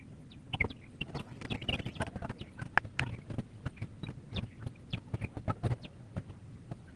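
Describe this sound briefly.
Scattered small clicks, taps and scrapes from handling a flat paintbrush, a plastic paint palette and a steel ruler on paper.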